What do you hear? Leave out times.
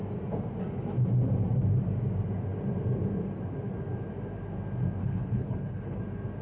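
Yamagata Shinkansen E3-series train running on the line, heard inside the passenger cabin.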